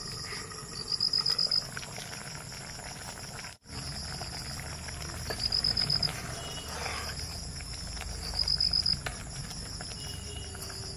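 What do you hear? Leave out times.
Insects chirping.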